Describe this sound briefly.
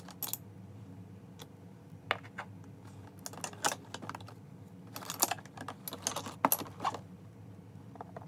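Light, irregular clicking and clinking of small hard objects being handled, in scattered clusters, over a low steady hum.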